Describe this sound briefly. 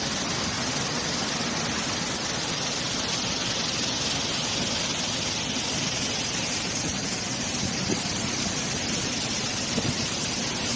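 Manufactured-sand washing plant running: screw sand washer, vibrating dewatering screen and belt conveyors making a steady mechanical din with a hiss of water and wet sand.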